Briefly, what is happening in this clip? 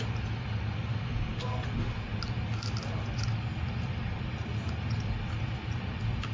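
Light, irregular clicks and taps of a small nut being threaded by hand onto a screw on a drill press switch plate, over a steady low hum.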